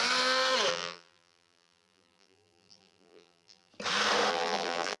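Electric immersion blender pureeing a pot of cooked fava beans and garlic. It runs twice for about a second each: the first run rises then falls in pitch, and the second cuts off suddenly.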